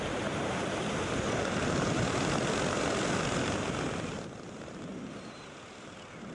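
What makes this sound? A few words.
wind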